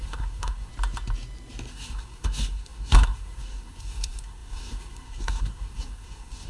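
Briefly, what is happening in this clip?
Plastic clicks, knocks and scraping as a Dremel 3000 rotary tool, not running, is fitted into the plastic cradle of a Dremel 220-01 Workstation drill-press stand.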